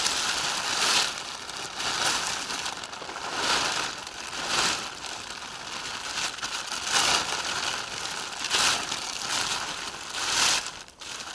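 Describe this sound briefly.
A tarp crinkling and rustling as it is unfolded, shaken out and draped over a wooden ridgepole.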